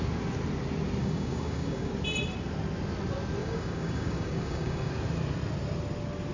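Steady background hum of road traffic, with a brief high chirp about two seconds in.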